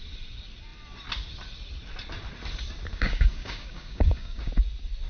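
Riding on the open top deck of a moving vintage tram: wind buffets the microphone, and a few sharp clacks come through from the tram. Faint bird chirps can be heard now and then.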